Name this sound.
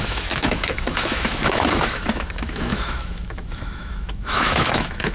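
knocking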